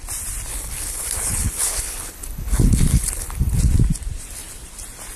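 Footsteps of someone walking down a dirt path, heard as soft low thuds that are loudest about two and a half to four seconds in.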